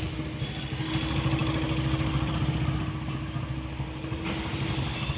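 Small motorcycle engine running steadily at low revs while the bike is ridden slowly through tight turns.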